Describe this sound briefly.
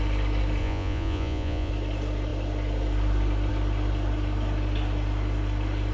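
Steady low hum of running equipment with a constant tone, unchanging throughout.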